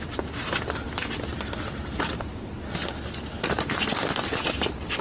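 Plastic bag crinkling and rustling as a coil of wire is pushed into it, with scattered small clicks, loudest about four seconds in.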